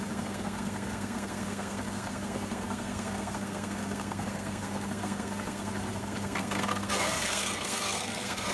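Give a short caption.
Electric log-debarking machine's spinning cutter head shaving bark and wood from a pole fed through by hand: a rasping scrape over the motor's steady hum.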